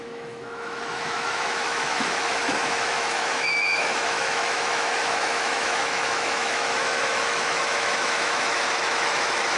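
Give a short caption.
Epilog laser engraver running, its fans giving a steady rushing hiss with a low steady hum.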